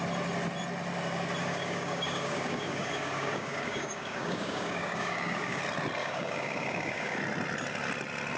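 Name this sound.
crawler tractor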